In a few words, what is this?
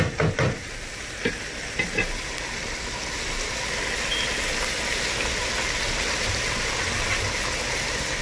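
frying pan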